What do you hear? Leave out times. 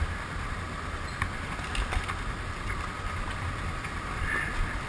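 Honda CB500X motorcycle ridden over loose, deep gravel: a steady low rumble and hiss of tyres and wind, with scattered sharp clicks of stones about half a dozen times.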